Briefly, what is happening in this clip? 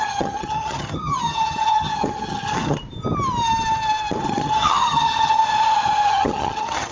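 Howling Wolves 30-shot firework cake firing whistling shots.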